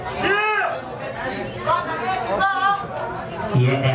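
Chatter of many people talking at once in a crowded bar, with one louder voice rising and falling in pitch about half a second in.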